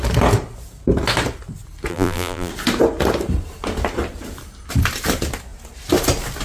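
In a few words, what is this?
footsteps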